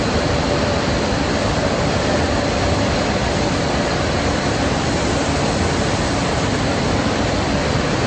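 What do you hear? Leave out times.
Extrusion lamination line for BOPP film running: a steady machinery hum with a faint constant whine through it.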